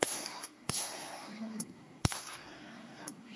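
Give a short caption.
TIG (argon) welding arc at a tube joint.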